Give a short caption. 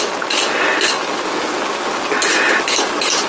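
Carrot being peeled on a cutting board.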